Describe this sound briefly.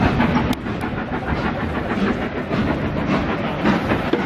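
Steam locomotive working a train, its exhaust beats coming in a steady, even rhythm over a hiss.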